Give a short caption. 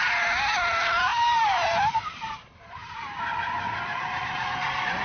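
Nissan S13 with an RB30DET turbo straight-six drifting: engine held high in the revs while the rear tyres squeal and skid.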